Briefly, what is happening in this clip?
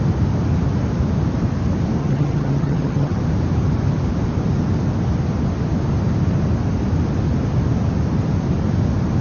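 Steady pink noise for sleep: an even, unchanging hiss weighted toward the low end, with no breaks or changes.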